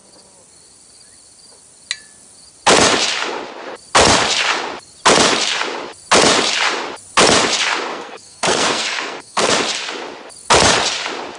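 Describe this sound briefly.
Bear Creek Arsenal AR-10 semi-automatic rifle firing Tula .308 Winchester ammunition.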